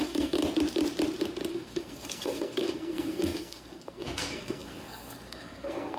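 Dry decarboxylated cannabis rattling and knocking inside the Ardent Flex decarboxylator's canister as it is shaken to break it up: a rapid patter of knocks for about four seconds, then quieter, with one sharp knock near the end.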